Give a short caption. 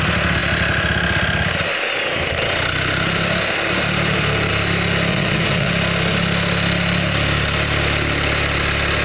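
Corded reciprocating saw running and cutting through old nails and screws in a wooden deck joist.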